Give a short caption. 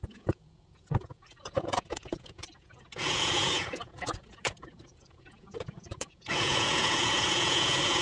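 Countertop blender running in spells while blending a cashew, water and non-dairy milk base for vegan mayo.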